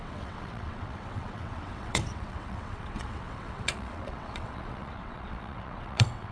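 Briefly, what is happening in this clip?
Irregular sharp clicks and knocks of weather-strip retaining clips being pried out of a 1977–79 Chevrolet Caprice rear door.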